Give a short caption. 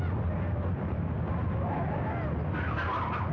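A telephone bell rings in two short bursts as a call is put through.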